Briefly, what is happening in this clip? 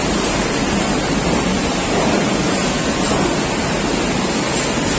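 Loud, steady noise of snack-factory production-line machinery and conveyors.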